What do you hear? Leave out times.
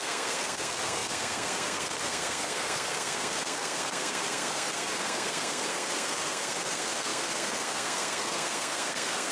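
Steady rain falling over open fields and trees: an even, unbroken hiss of drops.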